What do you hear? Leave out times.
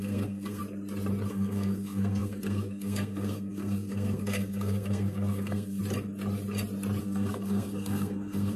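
LG HB-152CE bread maker kneading dough: its motor runs with a steady low hum, under a fast, uneven rattle from the paddle and the dough ball turning in the pan.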